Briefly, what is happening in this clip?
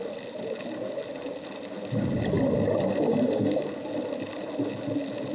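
Scuba diver's exhaled bubbles from the regulator, heard underwater.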